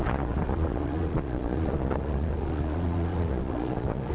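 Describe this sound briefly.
Motor boat under way at speed: its engines running as a steady low drone, with wind buffeting the microphone and the rush of water from the bow wave and wake.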